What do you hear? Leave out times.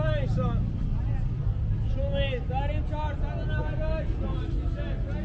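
Busy city street: a steady traffic rumble with pedestrians' chatter.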